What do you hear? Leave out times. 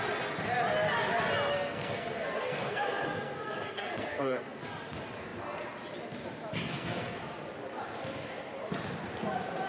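Volleyball rally in a gym: sharp thuds of the ball being served and hit, mixed with continual shouting and cheering from players and spectators.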